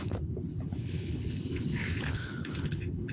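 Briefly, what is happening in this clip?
Handling noise.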